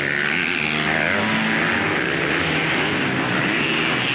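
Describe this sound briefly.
Several junior motocross bikes racing, their engines revving up and down as they pass.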